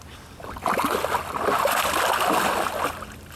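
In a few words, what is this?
fish splashing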